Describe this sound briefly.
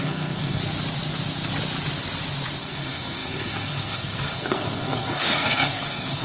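Outdoor forest ambience.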